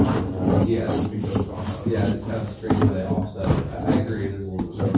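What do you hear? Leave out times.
Indistinct, unintelligible speech runs throughout, with scattered light knocks and handling noise.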